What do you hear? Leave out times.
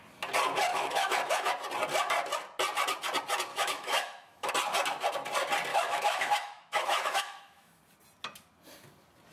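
Power drill driving a hole saw through the sheet-steel firewall of a BMW E36 body, the teeth rasping against the metal. It cuts in short bursts.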